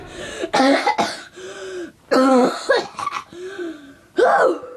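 A person coughing in a short fit: four loud coughs about a second apart, with quieter throat-clearing sounds between them.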